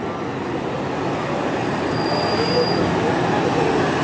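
Several Harley-Davidson police motorcycles with V-twin engines riding past at low speed in a group, their engines running steadily and growing slightly louder. A brief high steady tone sounds about two seconds in.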